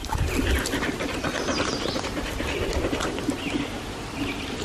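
Australian cattle dog panting faintly, warm and winded from a game of fetch.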